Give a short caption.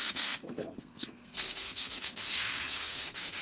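Gravity-feed compressed-air paint spray gun hissing as it sprays paint. The hiss comes in long stretches broken by brief gaps.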